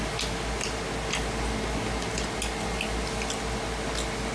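Close-up chewing of fried chicken wings, with irregular short crisp crunches and mouth clicks, about a dozen in all.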